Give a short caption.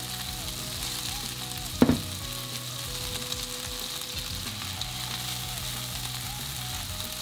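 Yakisoba noodles, still wet from being rinsed, sizzling steadily in hot sesame oil in a frying pan.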